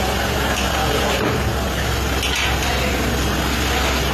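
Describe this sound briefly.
Wooden rolling pin rolling out chapati dough on a floured wooden board, with a few light knocks of the pin against the board, over a steady low background hum.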